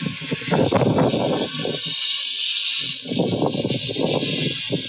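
Hose spray nozzle jetting water onto the mud-caked final drive and track of a CAT 299D compact track loader: a steady hiss that switches on suddenly, with a coarser spatter of water striking the machine that comes and goes.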